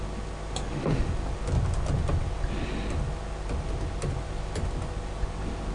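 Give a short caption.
Computer keyboard typing.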